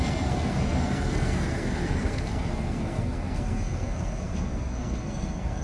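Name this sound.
traffic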